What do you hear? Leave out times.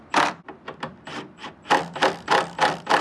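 Milwaukee FUEL brushless cordless impact wrench driving strut-tower nuts on a Honda CRX in runs of short, sharp rattling blows.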